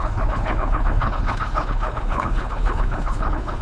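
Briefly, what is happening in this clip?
Steam locomotive working hard as it approaches, its exhaust chuffing in a rapid, even rhythm over a steady low rumble.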